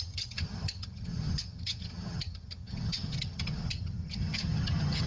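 Torque wrench ratcheting on cylinder-head bolts: a run of sharp, irregular clicks as the bolts are rechecked at 44 ft-lb. A steady low hum runs underneath.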